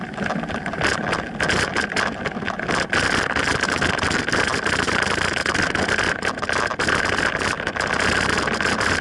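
Wind and road noise on a bicycle-mounted camera while riding: constant rushing with frequent knocks and rattles from bumps in the path, over a steady high whine.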